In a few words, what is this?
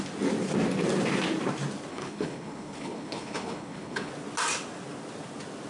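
ambience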